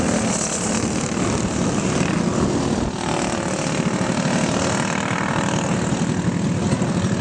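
Racing go-kart engines buzzing at high revs, their pitch falling and rising as the karts brake for the corners and accelerate out of them.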